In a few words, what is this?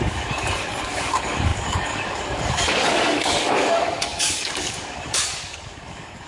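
punch press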